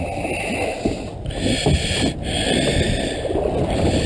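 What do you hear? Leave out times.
Wind on the microphone and sea water lapping against a small boat's hull, a steady rushing noise, with a few light clicks.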